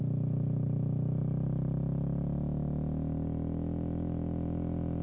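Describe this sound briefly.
Modern automatic Vespa scooter's single-cylinder four-stroke engine running through an R9 New Alpha slip-on exhaust with its dB killer baffle removed. It idles.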